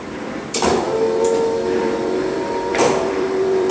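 Elevator machinery: a click, then a steady electric motor hum with a few pitched tones lasting about three seconds, with another click partway through.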